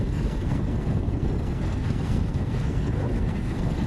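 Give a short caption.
Motorcycle tricycle running steadily along a gravel road, heard from inside the sidecar: engine drone mixed with wind noise and the rattle of the cab over the bumps.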